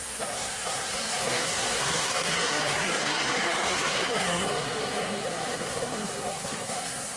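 An electric train passes close by at speed, growing louder to a peak about two and a half seconds in, then fading with a falling rush. Throughout, a Japanese level-crossing warning bell rings steadily about twice a second, drowned out while the train goes by.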